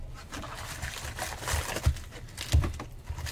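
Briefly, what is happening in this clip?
Boxes of trading cards being handled and set down on a table.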